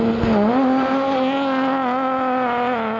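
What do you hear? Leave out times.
BMW rally car's engine pulling hard along a gravel stage.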